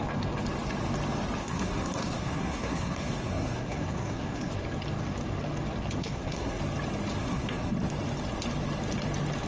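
Flattened green plantain slices deep-frying in hot oil in a stainless steel pot: a steady sizzle with scattered crackles and pops, the second fry that turns them into tostones.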